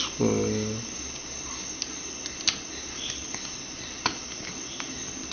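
Steady high-pitched chirring of crickets, with a few light clicks as small tools handle the phone's charging-port board. A short hummed voice comes about half a second in.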